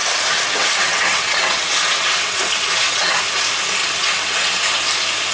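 Diced chicken sizzling in hot oil in a pot as it is stirred with a wooden spoon, with a few short, louder strokes of the spoon in the pan.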